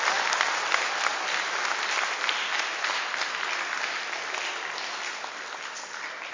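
Audience applauding, loudest at the start and slowly dying away.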